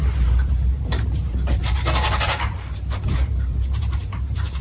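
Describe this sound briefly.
Flat paintbrush strokes on canvas: a run of short, irregular scratchy swishes of bristles dragging acrylic paint across the surface, over a steady low hum.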